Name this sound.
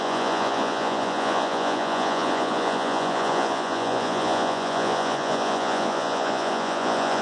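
river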